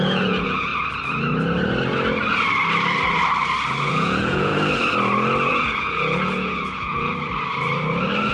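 Ford Mustang sliding on asphalt with its tyres squealing continuously, the squeal wavering in pitch, over the engine revving up and down about once a second.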